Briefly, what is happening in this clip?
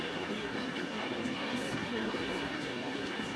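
ÖBB railjet passenger coaches rolling slowly past: a steady rumble of wheels on rail with a few faint, short high clicks.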